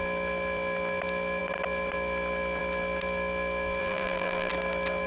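Steady hum on a 1979 interoffice telephone trunk into a step-by-step exchange: several hum tones sounding together, with scattered sharp clicks, including a quick run of four about one and a half seconds in. The hum comes from unbalanced power and oscillating repeaters on the trunk, and it has a metallic, organic sound.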